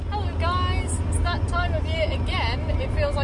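Steady low road and engine rumble inside a moving van's cabin, fading up at the start, under a woman talking.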